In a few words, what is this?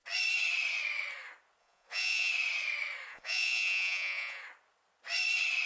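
hawk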